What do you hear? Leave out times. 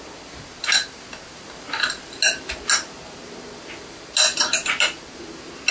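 Metal cutlery (a knife and a pizza server) clinking against a glass pie dish as a pizza is cut and a slice is lifted out. About a dozen separate sharp clinks.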